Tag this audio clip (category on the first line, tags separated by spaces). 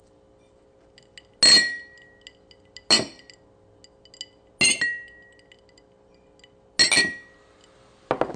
Sound effects > Objects / House appliances
cheers clink glass glasses toast